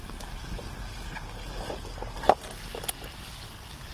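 Rabbit pieces sizzling in butter in a frying pan over a wood campfire: a steady hiss, with a couple of sharp clicks, the loudest about two and a half seconds in.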